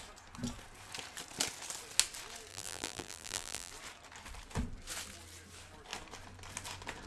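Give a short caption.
Plastic wrapping crinkling and tearing as a sealed trading-card box and its packs are unwrapped by hand, with scattered rustles and light taps from handling the cardboard box. The crinkling comes in louder spells.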